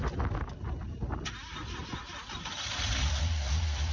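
Mazda RX4's rotary engine cranking on the starter, then catching about one and a half seconds in and settling into a steady, deep running note. This is its first start after sitting unused for many years.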